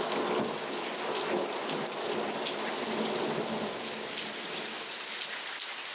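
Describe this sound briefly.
Heavy rain pelting a screened pool enclosure, a steady hiss.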